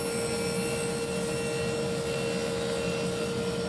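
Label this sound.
table saw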